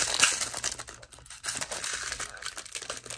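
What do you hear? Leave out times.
Thin plastic packaging crinkling and rustling, with small clicks, as a clear plastic case of nail charms is handled and unwrapped.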